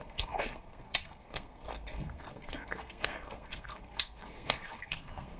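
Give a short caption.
Close-miked biting and chewing of saucy braised bullfrog meat, with frequent short wet mouth clicks and smacks.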